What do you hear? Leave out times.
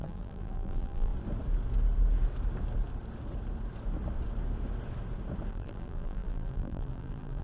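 Land Rover driving on a wet road, heard from inside the cabin: the engine runs with its pitch stepping up and down as it changes speed, over the rush of tyres on the wet surface.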